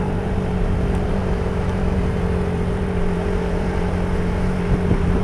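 A vehicle's engine running at a steady pitch while cruising, with road and wind noise under it.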